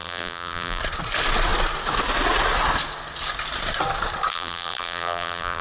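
Eurasian collared dove's wings flapping in a noisy rustle as it settles on a wicker feeding basket, starting sharply about one and a half seconds in, followed by two sharp taps near the end.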